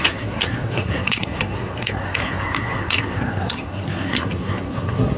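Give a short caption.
Close-up eating sounds of a person chewing fried milkfish and rice.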